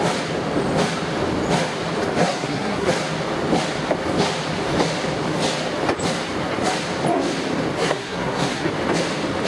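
A Reading & Northern steam locomotive working ahead of the coach, its exhaust beating about two or three times a second over the steady rumble of the coach's wheels on the rails.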